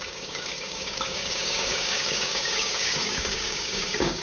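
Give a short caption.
Hot oil in a T-fal FR8000 deep fryer sizzling and bubbling around a piece of chicken lowered back in to finish cooking.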